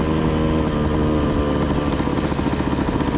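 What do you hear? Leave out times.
Dirt bike engine running under the rider at a steady cruising speed.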